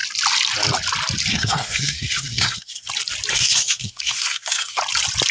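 Hands working through a heap of small wet fish and shrimp on a net: a busy wet crackle of many small clicks, with water trickling and dripping off the catch.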